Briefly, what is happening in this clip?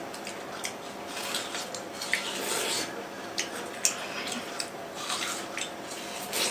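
Two people biting into and eating juicy watermelon slices: many short wet, squishy bites, lip smacks and chewing sounds, with a few brief slurps.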